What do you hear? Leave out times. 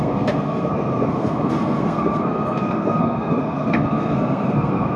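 Tokaido Shinkansen train running, heard from inside the passenger car: a steady rumble with a steady high whine. Scattered light clicks come from the track.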